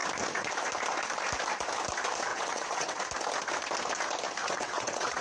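A group of people clapping together in sustained applause, which stops near the end.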